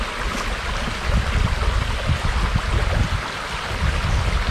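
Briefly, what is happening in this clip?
Steady rush of running water.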